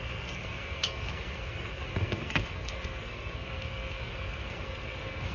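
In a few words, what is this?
cordless drill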